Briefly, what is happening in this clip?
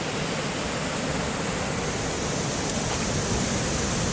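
Rushing water from Shotgun Falls and its creek, a steady hiss that slowly grows louder.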